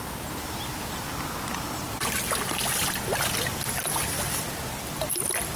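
Irregular crackling and splashing as a hooked black bass is handled among reeds at the water's edge, then a short louder splash a little after five seconds in as the fish goes back into the water.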